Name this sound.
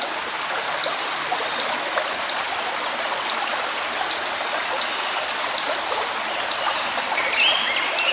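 stream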